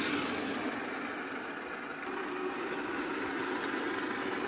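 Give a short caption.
1/10-scale RC crawler driving, its electric motor and gear drivetrain running.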